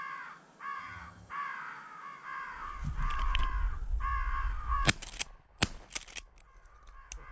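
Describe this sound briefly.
Crows cawing in a long, rapid series of harsh calls.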